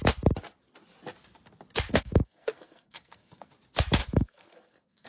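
Pneumatic flexi point driver firing four times, about two seconds apart. Each shot is a short cluster of sharp clacks as it drives flexi points into the frame to hold the backboard.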